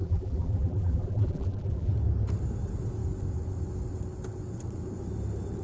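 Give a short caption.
Car moving at low speed, heard from inside the cabin: a steady low rumble of engine and road noise.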